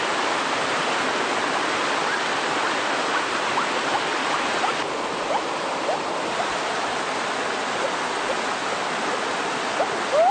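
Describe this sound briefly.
Rushing water of a rocky stream's rapids, a steady hiss.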